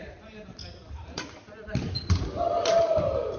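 Badminton rally in a large hall: sharp racket strikes on the shuttlecock and feet thudding on the wooden court, four strikes and thuds about half a second apart in the second half, with a held, ringing sound lasting about a second near the end.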